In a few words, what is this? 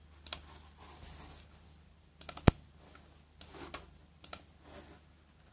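clicks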